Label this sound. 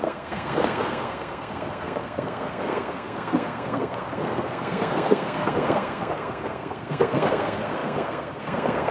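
waves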